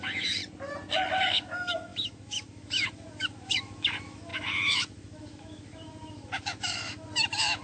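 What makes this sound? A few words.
shrike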